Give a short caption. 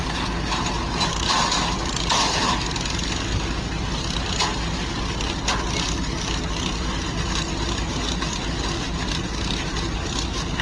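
Vehicle engine idling steadily, heard from inside the cab.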